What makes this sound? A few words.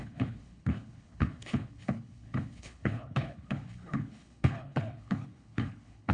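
basketball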